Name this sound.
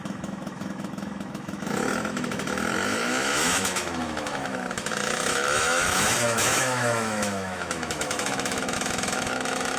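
motorcycle exhaust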